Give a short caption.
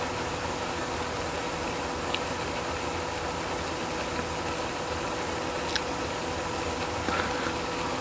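Steady low background hum with a few faint, short clicks scattered through, from a laptop touchpad being clicked.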